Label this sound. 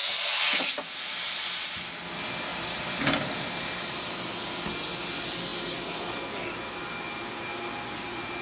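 pallet changer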